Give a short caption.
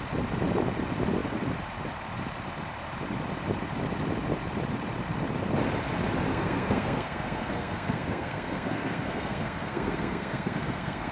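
Heavy diesel engine of a Pierce aerial ladder fire truck running at idle: a steady, fairly loud rumble that swells louder at times.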